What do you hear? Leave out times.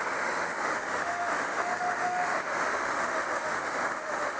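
Large indoor audience applauding steadily.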